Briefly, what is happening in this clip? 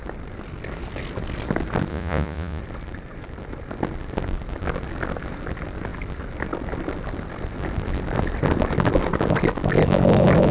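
Mountain bike rolling fast down a rocky, leaf-strewn trail.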